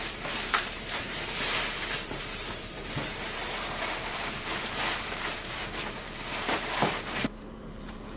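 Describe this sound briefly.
Kitchen handling sounds: scattered light clicks and knocks of utensils, dishes and containers being moved about.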